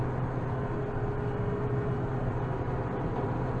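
Kubota M7060 tractor's four-cylinder turbo diesel running steadily under working load, heard from inside the cab as a low, even drone.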